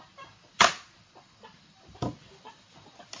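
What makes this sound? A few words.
knocks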